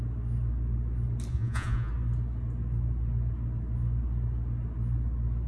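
Steady low hum of a gym's ventilation system, with two short hissing sounds close together about one and a half seconds in.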